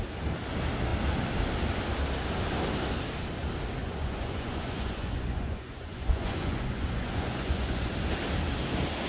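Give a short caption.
Storm surf breaking against a seawall and throwing up spray, under strong wind that buffets the microphone with a low rumble.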